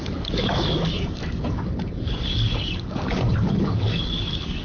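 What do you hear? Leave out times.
Spinning reel being cranked to wind in a hooked fish under load.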